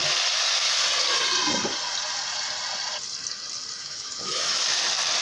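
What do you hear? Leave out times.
Chopped tomatoes and onions sizzling in hot oil in a wok: a steady frying hiss with a few sharp taps and scrapes of the spatula against the pan.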